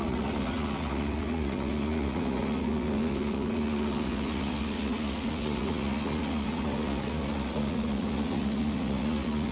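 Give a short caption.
Engine-driven corn thresher running steadily, a constant engine hum with the clatter and rush of the threshing machinery.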